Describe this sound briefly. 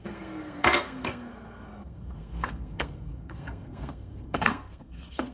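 Wooden slats knocked and shifted on a workbench, sharp wooden clacks at irregular intervals.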